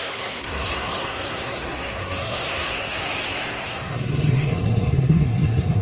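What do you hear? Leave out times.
Gas welding torch flame hissing steadily as it heats a cracked cast-iron engine block.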